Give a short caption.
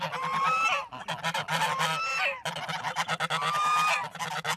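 Domestic geese honking repeatedly, call after call with only brief pauses, in an aggressive squabble with necks stretched low at one another.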